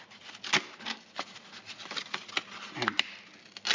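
Stiff, old gasket paper crackling as it is handled and torn off the roll, with a louder tearing rasp near the end.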